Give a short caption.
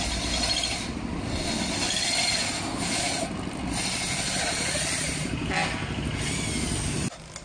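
Corded electric hand drill boring through flat steel bar.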